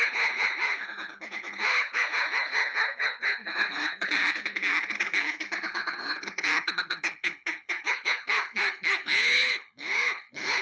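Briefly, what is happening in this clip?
Mallards quacking.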